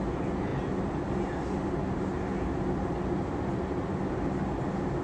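Steady in-flight cabin noise of a Boeing 737-800 airliner: an even rush of airflow with a low, constant hum underneath.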